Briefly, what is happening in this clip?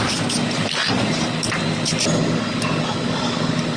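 Aerosol spray can hissing in repeated short bursts as it coats sheet-metal panel flanges, with scattered clicks.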